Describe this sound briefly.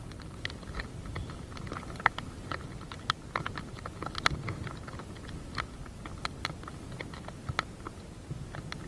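Light rain.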